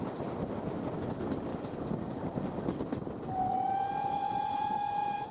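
Steam locomotive whistle of GWR 2-6-0 Mogul 9351 sounding one steady note for about two seconds, starting about three seconds in, given for a trackside whistle board. Under it, the steady rumble of the carriages running on the track, heard through an open window.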